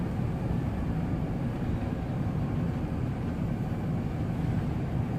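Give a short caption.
Steady low roar of an Airbus A380 climbing after takeoff: jet engine and airflow noise, even throughout with no change in pitch.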